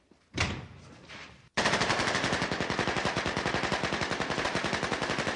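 Machine-gun fire: one long unbroken burst of rapid, evenly spaced shots beginning about one and a half seconds in. A single sudden bang comes about half a second in.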